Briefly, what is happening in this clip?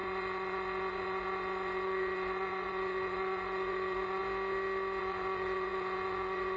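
Electric motor and propeller of an FPV flying wing running at a steady throttle: a constant whine held at one pitch, heard from the onboard camera with wind rush on its microphone.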